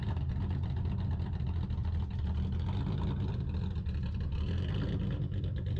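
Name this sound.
car engine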